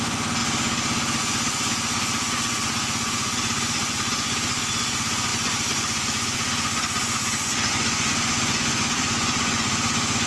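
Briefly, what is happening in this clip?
A sawmill saw runs steadily as a long albasia (sengon) plank is pushed through it and ripped lengthwise into beams.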